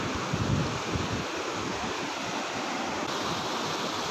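Waterfall rushing steadily, an even wash of falling water; the hiss gets a little louder and brighter about three seconds in.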